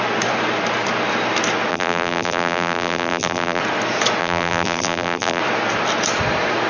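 Scattered small clicks and ticks of a screwdriver and the metal brush-holder spring and clip on the blender's motor, with two louder clicks near the end, over a steady hiss.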